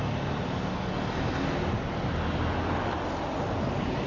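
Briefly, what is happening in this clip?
Boeing 737-700's CFM56-7B jet engines running at low power as the airliner taxis along the runway: a steady rumble with a low hum underneath.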